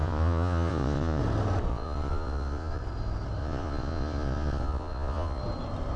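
A motor vehicle's engine running with a steady low hum over road noise; a faint high whine joins about one and a half seconds in.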